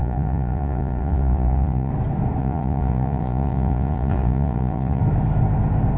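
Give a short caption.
Setra S 315 NF bus's engine and ZF gearbox accelerating.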